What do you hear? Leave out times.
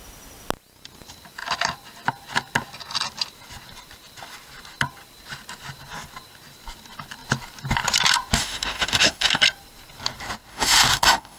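An animal rubbing and scratching against the trail camera, its fur brushing the housing right at the microphone.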